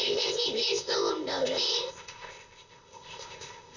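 A child's high-pitched voice speaking for about two seconds, then a quiet pause.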